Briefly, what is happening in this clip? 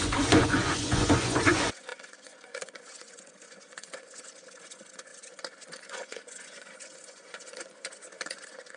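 Hot water running into a stainless steel sink while a brush scrubs a range hood's metal mesh grease filter.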